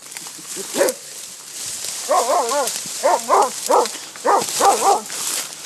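Small white hunting dog giving voice on a scent track: one short yelp, then a rapid run of about ten high, rising-and-falling yelps over a few seconds.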